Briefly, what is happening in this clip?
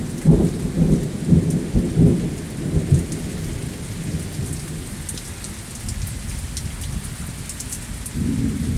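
Thunder in a steady rain.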